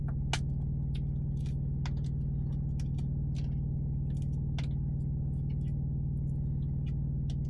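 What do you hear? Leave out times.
Eggshell being cracked and peeled off a hard-cooked egg by hand: scattered small crackles and clicks as bits of shell break away. Under it runs a steady low drone, the loudest sound throughout.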